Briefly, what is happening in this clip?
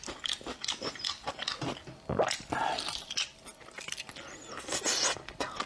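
Close-miked chewing and biting on braised lamb shank, a man gnawing meat and sticky tendon off the bone.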